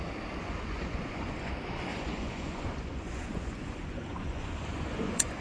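Sea water washing and lapping steadily, with wind rumbling on the microphone. One sharp click comes near the end.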